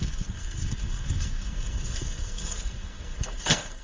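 Close handling noise: a dense run of low bumps and rumble with light plastic-bag crinkling, as hardware is rummaged for and the camera is moved. One sharp knock near the end.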